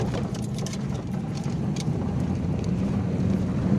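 Car engine running steadily at low revs, heard from inside the cabin, with tyres crunching and ticking over a rough gravel track.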